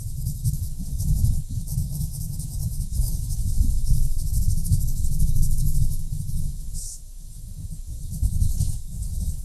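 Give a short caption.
Colored pencil scratching on paper in rapid, continuous shading strokes, picked up close by the microphone, over a low rumble.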